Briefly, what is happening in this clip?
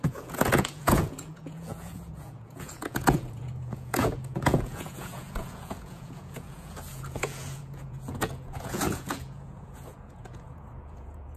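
A cardboard moving box being opened and unpacked: packing tape slit with a box cutter, flaps pulled back and the contents rummaged, giving a string of irregular sharp crackles and knocks. A steady low hum runs underneath.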